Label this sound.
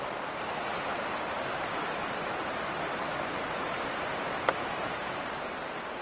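river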